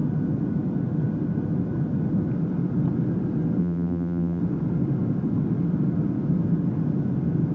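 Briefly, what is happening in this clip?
Steady cabin rumble of a Boeing 737-300 in flight on approach, its CFM56-3 turbofan engines and the airflow heard from a window seat inside the cabin, with a faint steady hum over the low noise.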